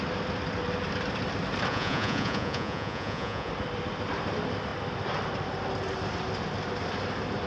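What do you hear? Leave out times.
Caterpillar 374F excavator's diesel engine running steadily under load, with repeated crunches and crashes of breaking concrete and falling demolition rubble.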